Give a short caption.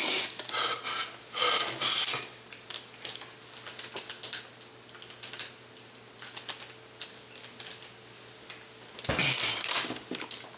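Thin plastic water bottle crinkling and crackling as it is gripped and drunk from.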